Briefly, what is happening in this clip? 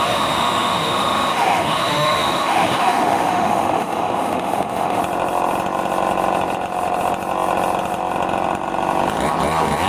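Chainsaw running at high revs as it rips lengthwise through a mahogany plank. Its pitch dips and recovers a few times as it bogs under load in the cut.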